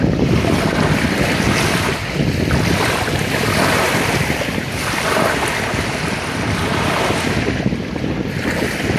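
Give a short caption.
Small, gentle sea waves lapping onto a sandy beach, each one washing in and drawing back.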